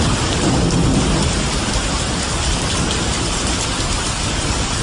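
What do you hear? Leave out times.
Steady rain falling.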